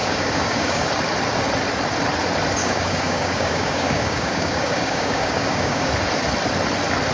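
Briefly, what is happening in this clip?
Small backyard waterfall running steadily, water splashing down a short cascade of rocks into a pond.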